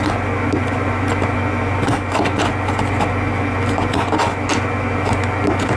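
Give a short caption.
Irregular clicks, taps and scrapes of a screwdriver prying a siliconed-in solar panel out of a plastic solar post-light cap, the silicone holding it tight, over a steady low hum.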